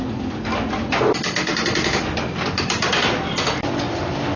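Steel rebar being worked with a hand tool: a knock about a second in, then two short bursts of rapid metallic clicking.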